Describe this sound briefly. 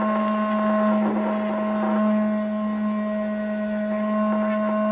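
A steady held tone with several overtones.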